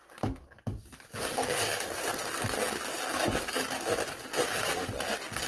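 Latex balloons rubbing and crinkling against each other and a clear plastic candy cup as a twisted-balloon sculpture is pressed and fitted on top. This gives a continuous crackly rustling with small clicks, starting after a couple of knocks about a second in.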